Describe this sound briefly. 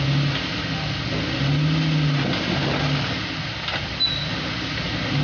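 Lifted Jeep Wrangler's engine running at low revs while rock crawling over boulders, the pitch rising and falling with short dabs of throttle.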